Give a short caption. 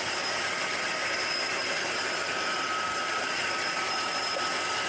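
Craft heat tool blowing steadily over wet acrylic paint to dry it: an even fan hiss with a thin, high steady whine on top.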